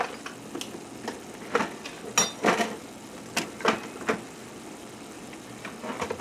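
Cans of beans being opened with a can opener: a string of irregular sharp clicks and metallic knocks. Under them, the steady faint sizzle of ground beef frying in a pot.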